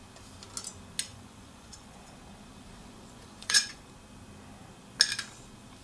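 Light clicks of tubing fittings, then two short, sharp clacks about three and a half and five seconds in as a petri dish and its lid are handled and set down on the bench, over a low steady hum.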